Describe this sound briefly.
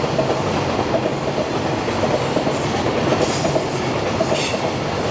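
Long freight train of container wagons running past on the tracks: a steady rolling noise with the clickety-clack of wheels over rail joints.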